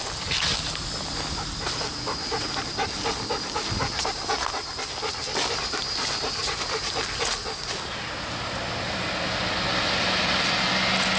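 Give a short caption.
German Shepherd panting and scuffing about in dry pine straw and leaves.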